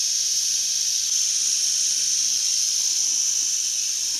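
Small battery-powered electric eyebrow trimmer running on the brows with a loud, steady high-pitched buzz. It cuts off suddenly near the end.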